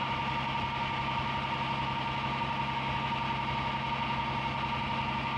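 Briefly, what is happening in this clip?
Aerial ladder fire truck's engine running steadily with the ladder raised, with a steady high whine over it.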